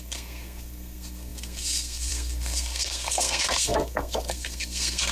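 Loose paper book pages being handled: light rustling and small taps and clicks, busiest around the middle, over a low steady hum.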